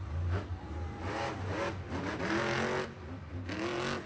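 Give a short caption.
Monster truck engine revving up and down several times over a steady deep rumble.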